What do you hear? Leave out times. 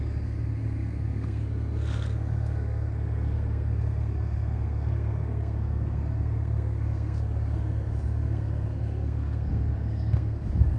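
Steady low rumble.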